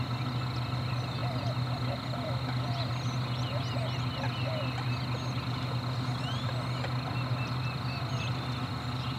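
A flock of coots calling: many short, overlapping clucks and squeaks. Under them runs a steady low hum and a thin, steady high tone.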